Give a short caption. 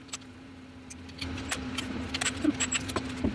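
Metal tools and parts clinking and scraping against a small-block Chevy engine block during teardown of the bottom end.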